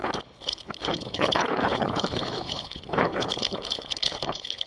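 Mountain bike riding over rough forest singletrack, heard from an onboard camera: dense rattling and clicking from the bike and camera mount over a rush of tyre and wind noise, easing off near the end.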